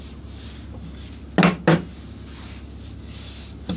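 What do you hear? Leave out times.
Jigsaw mounted blade-up under a homemade jigsaw table, running and cutting plywood.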